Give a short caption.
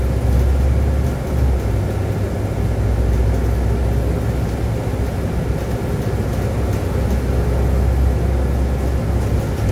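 Engine and road noise inside a moving city bus: a steady low rumble that swells and eases slightly as the bus drives.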